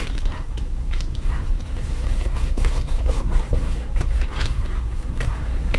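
Paper being handled and pressed down by hand: a run of small clicks, taps and rustles as a glued strip is smoothed into place and a sheet is folded over a page edge.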